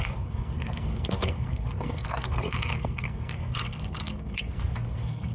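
Wind rumbling on a phone's microphone, with scattered clicks and rustles from handling the phone, and a short kiss smack about four seconds in.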